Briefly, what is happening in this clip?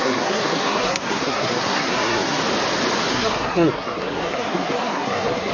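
River rapids: shallow water rushing steadily over rocks, a constant wash of noise.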